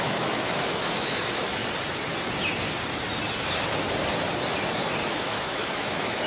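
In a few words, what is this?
surf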